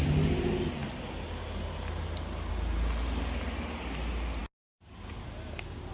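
City street traffic: cars on the road with a heavy low rumble. The sound cuts out abruptly about four and a half seconds in and comes back as quieter street noise.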